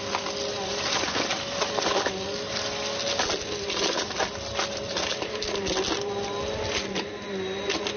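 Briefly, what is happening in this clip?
Hoover upright vacuum cleaner running on carpet, its motor humming steadily while debris crackles and rattles up through the nozzle as it is pushed into a pile of lint mixed with small hard, shiny bits.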